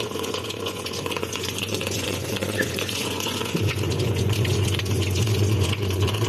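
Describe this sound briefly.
Water pouring into the plastic wash tub of a twin-tub washing machine, filling it for a rinse.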